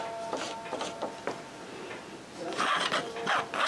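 Three short strokes of an artist's painting tool scraping against a surface, close together near the end, with faint light ticks before them.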